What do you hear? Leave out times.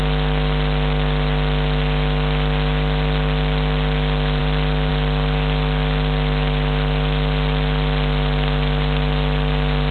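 Steady electrical mains hum with a faint hiss, unchanging throughout.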